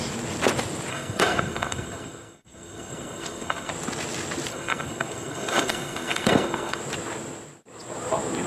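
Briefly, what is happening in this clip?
Baseball pitches popping into a catcher's mitt.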